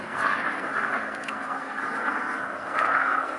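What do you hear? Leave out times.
Spitfire's V12 piston engine droning as the aircraft flies off.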